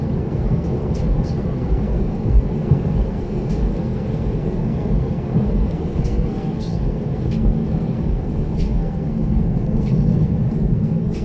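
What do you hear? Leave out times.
Inside a moving car's cabin: steady low road and engine rumble, with faint scattered clicks now and then.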